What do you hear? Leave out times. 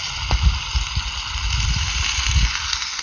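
Flank steak sizzling in hot oil in a 5-inch cast iron skillet as it is turned over with a fork.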